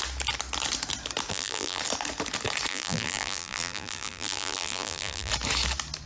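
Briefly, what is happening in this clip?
Foil wrapper of a Pokémon trading card booster pack being torn open and crinkled in the hands, a rapid, irregular run of sharp crackles.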